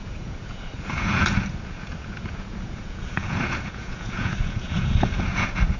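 Wind rumbling on the microphone, with short rustles and clicks of clothing and gear being shifted; the sharpest click comes about one and a half seconds in.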